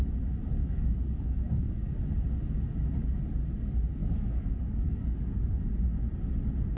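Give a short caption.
Steady low rumble of a Komachi Shinkansen E6-series train running along the track.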